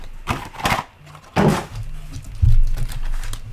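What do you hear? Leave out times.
Paper and plastic packaging being torn and crinkled as a sealed box of Upper Deck hockey cards is opened and its foil packs are pulled out and ripped open. It comes as a string of short sharp rips and rustles.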